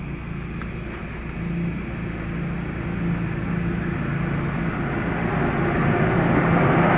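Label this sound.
vehicle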